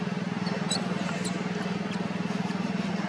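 A steady low motor hum with a fast even pulse runs throughout. A couple of brief high squeaks come about half a second in, from a baby long-tailed macaque.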